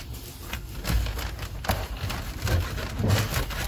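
Range Rover Sport center console trim panel being pulled up by hand: a run of irregular clicks, creaks and light knocks of plastic trim, with a few louder knocks.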